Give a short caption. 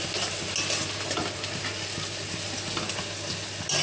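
Sliced onions frying in oil in a metal wok, stirred with a steel spatula that scrapes the pan, with a few sharp clicks of the spatula striking the metal.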